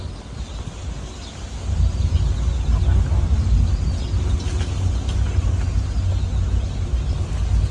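Outdoor ambience: a low, uneven rumble that grows louder about two seconds in, with a few faint bird chirps.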